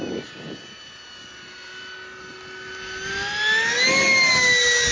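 Electric ducted-fan RC model jet flying past with a steady fan whine. About three seconds in it swells as the jet comes close, rising then falling in pitch, and it is loudest just before the end.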